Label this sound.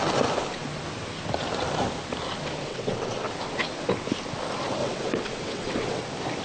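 rake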